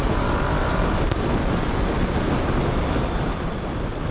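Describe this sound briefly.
Kawasaki Z650's parallel-twin engine and exhaust under way, the engine note rising and falling repeatedly as the rider accelerates and shifts, over steady wind and road noise.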